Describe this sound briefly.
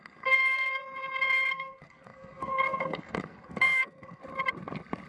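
Mountain-bike disc brakes, wet from the rain, squealing in many short bursts at one steady pitch each time they are applied, over the rattle and clatter of the bike bouncing down a rocky trail.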